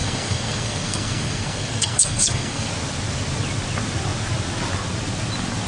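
Newborn baby macaque giving about three short, high-pitched squeaks in quick succession, a little over one and a half seconds in, over a steady low hum.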